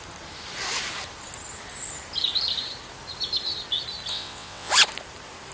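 A hoodie's zipper is unzipped in one long pull about half a second in, then fiddled with at the bottom end, and zipped up in one quick, sharp pull near the end.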